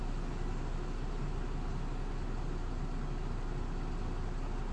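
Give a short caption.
MAN Lion's City LE Ü city bus with its D0836 EEV six-cylinder diesel and ZF Ecolife automatic, heard from the passenger area ahead of the rear axle, running steadily with an even drone and no clear changes in pitch.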